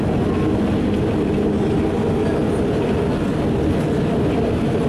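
Ikarus 260.50 city bus's diesel engine running steadily at cruising speed, heard inside the moving bus together with road noise.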